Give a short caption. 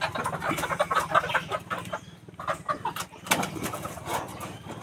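White ready-to-lay pullets clucking and calling, with bursts of wing flapping as they are handled and put into wire layer cages. Short knocks and rattles come and go throughout.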